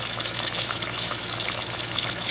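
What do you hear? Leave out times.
Thick chicken afritada sauce simmering in a pot, with many small bubbles popping in a steady crackle and fizz. A low steady hum runs underneath.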